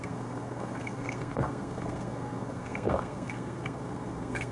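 A person gulping down a drink from a glass mug: two loud swallows about a second and a half apart.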